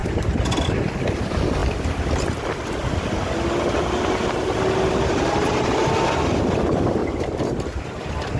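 Wind buffeting the microphone over the low rumble of a safari vehicle driving on a dirt track, heard from under its open pop-up roof. A rising whine comes through from about three to six seconds in.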